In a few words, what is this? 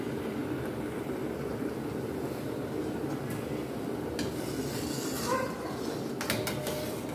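ladle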